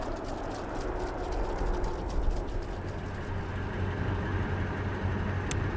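Wheel-line irrigation sprinklers hissing with irregular ticking, then a Toyota SR5's engine idling steadily from about halfway through.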